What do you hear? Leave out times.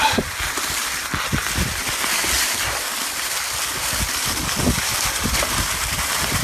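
Mountain bike running downhill over a leaf-covered dirt trail.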